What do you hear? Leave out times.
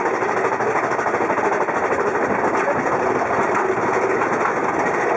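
Big Thunder Mountain Railroad mine-train roller coaster running on its track, heard from aboard a car: a loud, steady rattling clatter of the cars and wheels.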